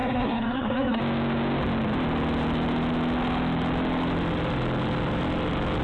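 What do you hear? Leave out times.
Alfa Romeo Arna's flat-four boxer engine running hard under load, heard from inside the cabin and very loud.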